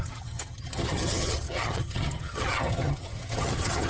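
Clear plastic cover sheet on a diamond-painting canvas crinkling and rustling as it is handled and rubbed flat by hand, with irregular scraping swishes.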